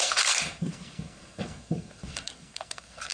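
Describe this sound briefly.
Plastic-and-metal clacks and clicks of a VFC FN SCAR-L airsoft rifle's controls being worked by hand.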